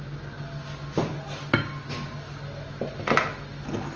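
A spatula, a plastic mixing bowl and a glass baking dish knocking as cake batter is scraped out and the filled dish is handled: a few sharp knocks, the loudest a little after three seconds in.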